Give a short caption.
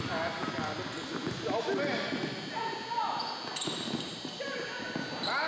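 Basketball dribbling on a hardwood gym floor, with voices shouting and calling out throughout.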